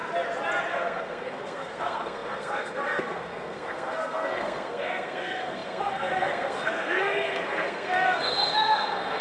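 Crowd of spectators in a gym, many voices shouting and calling out over one another, with a brief high steady tone about eight and a half seconds in.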